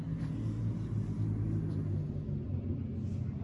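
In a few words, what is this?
car engine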